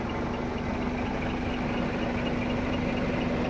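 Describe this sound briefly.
Scania R 480 truck's diesel engine idling steadily.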